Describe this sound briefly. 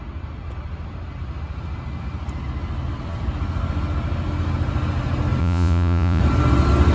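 Class 66 diesel freight locomotive, with its two-stroke EMD V12 engine, approaching on the line.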